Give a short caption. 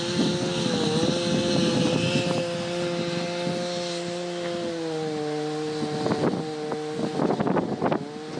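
An engine running steadily at a near-constant pitch.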